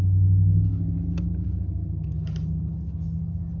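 Freezer running with a steady low hum, a little louder during the first second.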